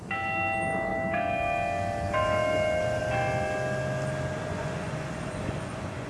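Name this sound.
bell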